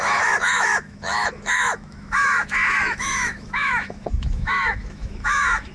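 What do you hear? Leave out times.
A flock of house crows cawing while squabbling over food, many harsh caws overlapping.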